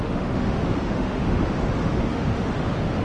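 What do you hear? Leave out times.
Ocean surf washing onto a sandy beach as a steady rush, with wind buffeting the microphone.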